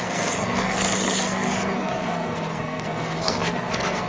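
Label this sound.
sanding on lathe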